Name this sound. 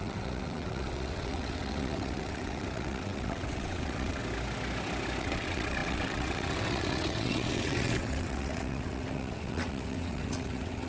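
excavator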